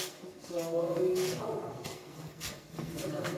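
People's voices in a cave passage: short untranscribed speech sounds, with one longer drawn-out vocal sound about half a second in.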